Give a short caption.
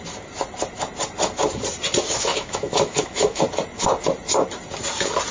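Ink blending brush dabbing ink onto the edges of a paper card: quick runs of light taps with brief pauses between them.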